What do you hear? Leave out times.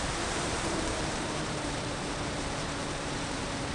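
Rush of air over a flying wing's onboard camera in flight, with the whine of its motor and propeller wandering in pitch.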